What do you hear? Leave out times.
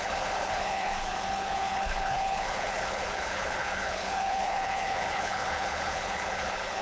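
Remington D3010 hair dryer running on its cool setting, a steady rush of air with a constant whine, blowing wet acrylic paint outward across a canvas.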